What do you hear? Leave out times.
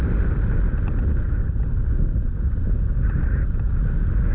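Loud, steady wind buffeting the camera's microphone during a tandem paraglider flight, heaviest as a low rumble.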